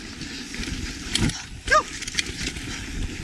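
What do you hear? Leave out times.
Mountain bike riding along a dirt singletrack trail, heard from a camera mounted on the bike: a steady rumble of tyres on dirt and the bike rattling over the ground.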